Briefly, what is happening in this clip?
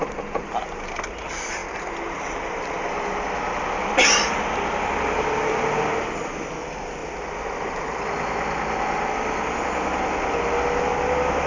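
Truck engine and road noise heard from inside the cab while driving, the engine note climbing slowly as the truck picks up speed.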